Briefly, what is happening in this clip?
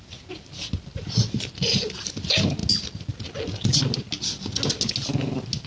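Japanese Chin puppies play-fighting: scuffling and claws scratching on the pen floor, with small puppy growls and whimpers.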